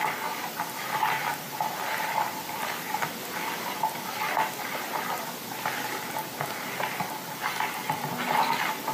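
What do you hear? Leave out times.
Metal spoon stirring liquid raspberry jelly mix in a bowl, faintly scraping and clinking against the sides in an irregular rhythm.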